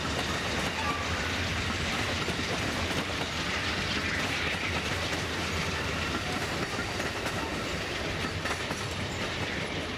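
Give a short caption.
Amtrak Superliner bilevel passenger cars rolling past, their steel wheels clacking over the rail joints.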